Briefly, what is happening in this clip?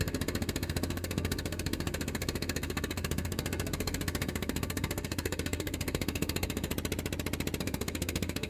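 Boat engine running steadily at a constant speed, with a fast, even pulse.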